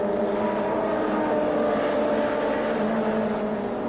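Touring-car race engines running hard, several at once, with their pitch sinking slowly.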